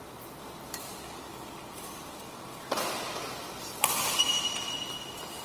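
Badminton rackets striking a shuttlecock during a rally: two sharp hits about a second apart in the second half, each ringing on in a large hall, with a faint tap earlier. A brief high squeak follows the second hit.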